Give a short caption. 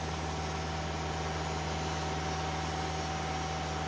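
Kubota V1505 four-cylinder diesel engine of a Timberking 2000 hydraulic bandsaw mill running steadily, with the band blade sawing through a cedar log.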